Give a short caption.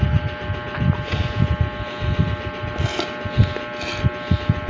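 Close-up chewing of tapioca pearls from a bubble tea: soft, irregular mouth sounds with a few brief sips or rustles, over a faint steady hum.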